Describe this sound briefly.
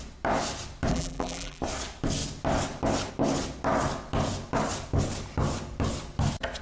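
Hand tools worked on a wooden door. First a blade scraping faintly in the grooves.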